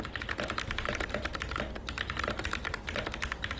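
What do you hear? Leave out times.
Continuous typing on a Keychron K6 mechanical keyboard with lubed Gateron Brown switches, lubed stock stabilizers and foam added inside its plastic case: a steady stream of key clicks and bottom-out taps.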